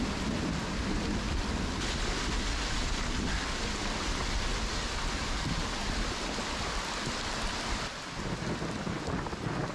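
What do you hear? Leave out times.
Torrential rain beating on a handlebar-mounted action camera as a mountain bike rides through it: a dense, steady hiss over a low rumble. The sound shifts abruptly a few times.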